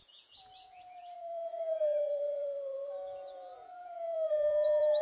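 Canine howling: two long, drawn-out howls that overlap, each held and slowly falling in pitch. Birds chirp high above them from about two-thirds of the way in.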